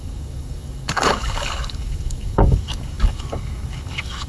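A small bass dropped back into the water from a boat, with a brief splash about a second in. Then comes a single sharp low thump against the boat's deck or hull, the loudest sound, followed by a few light clicks of rod and tackle handling.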